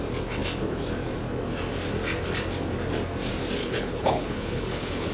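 Meeting-room ambience: a steady low hum with faint scattered rustles and small clicks of paper handling and pen writing, and one brief, slightly louder sound about four seconds in.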